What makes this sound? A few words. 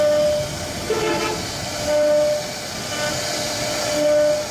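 CNC router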